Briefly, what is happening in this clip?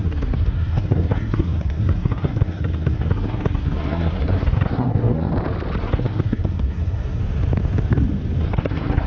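Wind rushing over the microphone of a moving motorcycle, with the KTM 390 Adventure's single-cylinder engine running underneath as it cruises. The wind swells in brief louder surges a few times.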